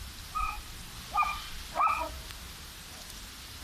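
A dog barking faintly, three short barks in the first half, against near silence.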